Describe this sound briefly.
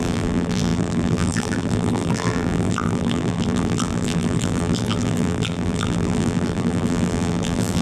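Wet chewing and mouth smacking of cooked octopus tentacle, with many short squishy clicks at irregular intervals.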